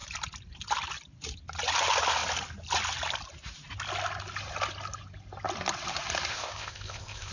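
Muddy water splashing and trickling as hands scoop and stir in a shallow dug fishing pit, in irregular bursts, loudest about one and a half seconds in.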